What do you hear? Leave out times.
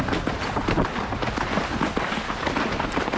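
Horse's hooves splashing through a cross-country water jump in a quick, irregular patter of splashes and spray. Heavy wind rumble on the helmet camera's microphone runs underneath.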